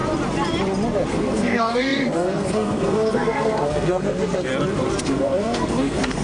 Sofia, Bitaka Flea Market - Bitaka III
Sofia, Bulgaria, October 2012